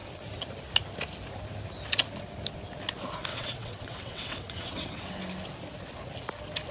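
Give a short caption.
People eating: chewing, mouth smacks and the crunch of fresh lettuce leaves, heard as scattered small clicks and crackles.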